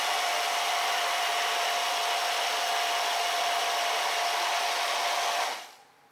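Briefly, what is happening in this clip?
Immersion hand blender running at top speed, held still at the bottom of a plastic blending beaker, emulsifying egg, garlic, lemon juice and sunflower oil into alioli.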